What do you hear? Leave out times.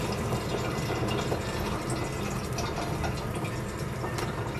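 Hot water draining from an instant noodle tray's perforated corner vent into a stainless steel sink: a steady splashing trickle.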